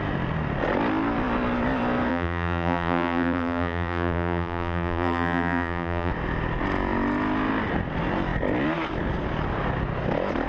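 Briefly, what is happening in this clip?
Dirt bike engine revving up and down again and again as it is ridden hard around a sandy track, heard from the rider's helmet camera.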